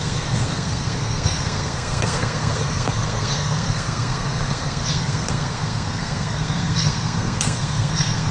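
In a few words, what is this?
insects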